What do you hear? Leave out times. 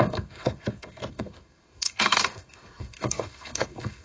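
Old frets being pulled from an ebony fretboard with fret-pulling nippers while a soldering iron heats each fret: irregular sharp clicks and small metallic clinks of the nipper jaws and the loose fret wire, with a few louder snaps.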